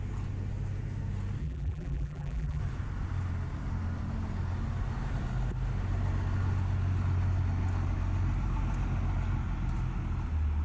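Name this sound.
machinery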